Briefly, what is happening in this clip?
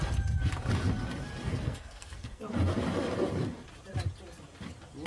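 Chopsticks and dishes clicking and knocking on a table.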